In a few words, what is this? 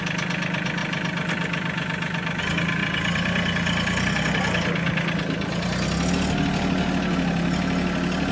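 tractor engine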